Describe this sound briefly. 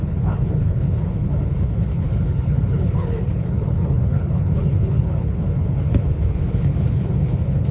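Metro train running along the track with a steady low rumble of wheels and running gear, heard from inside the front of the train.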